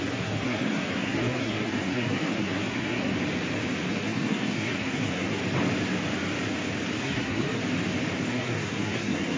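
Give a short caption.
Lead rotary furnace plant running with its burner firing: a loud, steady, unchanging machine noise with a low hum.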